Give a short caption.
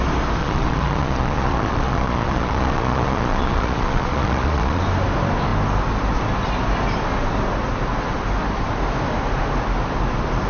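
Steady road traffic noise.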